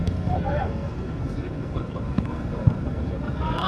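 Shouts from players and onlookers at an outdoor society football match over a steady low rumble of background noise, the voices brief and distant at first, then growing louder and more excited near the end as play heads toward goal.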